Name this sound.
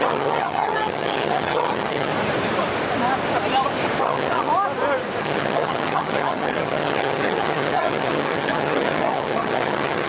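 weir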